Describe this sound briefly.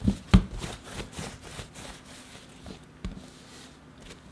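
Hands pressing, folding and rolling soft bread dough with cheese cubes on a work surface: a run of irregular soft taps, slaps and sticky handling noises.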